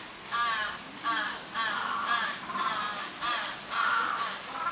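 An animal calling over and over, short harsh calls each sliding slightly down in pitch, about three every two seconds.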